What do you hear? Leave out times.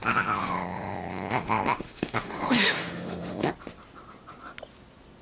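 A dog growling in play during a paw-swatting match with a cat, a steady low growl that comes and goes, with a few sharper falling cries in between.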